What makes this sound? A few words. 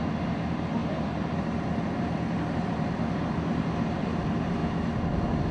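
engine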